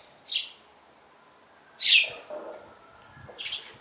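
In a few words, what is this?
chicken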